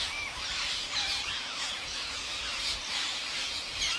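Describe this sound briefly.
A huge flock of green parakeets squawking and screeching all at once, a dense unbroken chorus of shrill calls.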